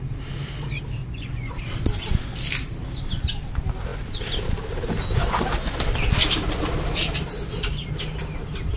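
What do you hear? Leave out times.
Pigeons flapping their wings in short, irregular bursts.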